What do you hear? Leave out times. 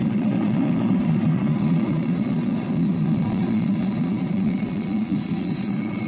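Coal train's gondola cars rolling past close by: a steady rumble of steel wheels on the rails.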